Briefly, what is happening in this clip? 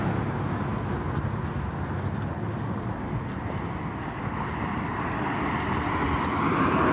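Cars passing one after another on a city street, each swelling and fading in a steady traffic hiss.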